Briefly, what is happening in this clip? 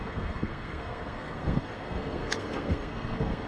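Wind buffeting the microphone and a low road rumble while riding a 20-inch folding e-bike.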